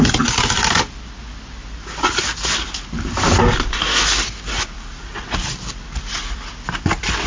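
Packing tape on a cardboard mailer box being scored with a small hand tool in a quick run of scratches, then cardboard rustling and creaking as the box flap is worked open, with one sharper knock about three and a half seconds in.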